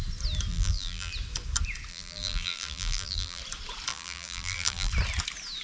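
Low rumble of wind on the microphone, with short descending bird chirps and scattered sharp clicks over it.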